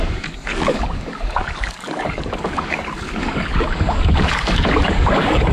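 Kayak paddle dipping and splashing, with water trickling and dripping in irregular small splashes. Wind gusts buffet the microphone in a low rumble.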